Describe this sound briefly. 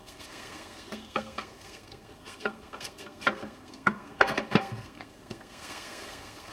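Metal clinks and ringing taps of a socket on an extension and the pan bolts against the steel transmission oil pan as the bolts are started by hand.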